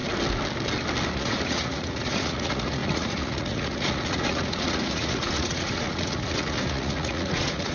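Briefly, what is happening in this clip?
Heavy rain pelting the windscreen and roof of a moving car, heard from inside, mixed with tyre noise on the wet road: a dense, steady hiss with constant crackle.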